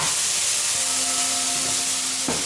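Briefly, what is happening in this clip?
Grated cauliflower rice sizzling as it fries in a hot non-stick frying pan while it is stirred with a slotted spatula, with a handful of sharp taps of the spatula against the pan.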